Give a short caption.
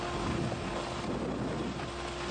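Wilcraft amphibious ATV's 26.5 hp engine running steadily as the vehicle drives through icy water, its wheels churning and splashing the water.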